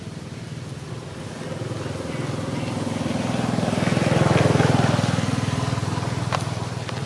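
Engine of a passing motor vehicle: a low hum that grows louder over a few seconds, is loudest about four and a half seconds in, then fades away.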